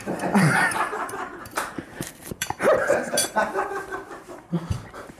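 Men laughing in scattered outbursts, with a few sharp clinks of cutlery against dishes.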